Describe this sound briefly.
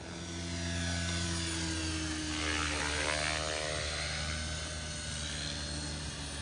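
Align T-Rex 550X electric RC helicopter flying: the brushless motor's whine and the rotor drone.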